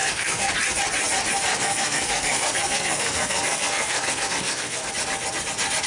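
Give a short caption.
Pencil scribbling rapidly on sketchbook paper in fast looping circular strokes, a dry scratching hiss made of quick repeated strokes.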